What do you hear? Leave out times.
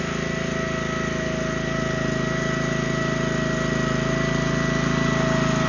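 Case 446 garden tractor's engine running steadily under a light load, with a steady high whine over it, growing louder as the tractor drives closer.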